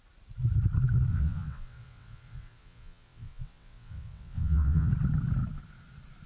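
Scuba diver breathing out through a regulator underwater: two bursts of rumbling exhaust bubbles, about half a second in and again about four and a half seconds in, each over a second long.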